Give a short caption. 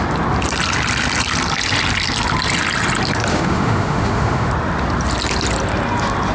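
Water poured onto the potting soil of freshly planted African daisies, their first watering after planting.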